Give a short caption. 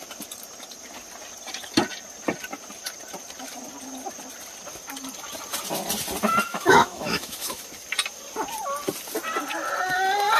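Chickens clucking, several at once.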